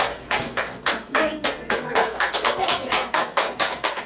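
Audience applauding, with separate claps heard at several a second and some voices under them.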